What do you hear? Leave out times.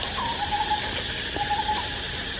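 Forest ambience.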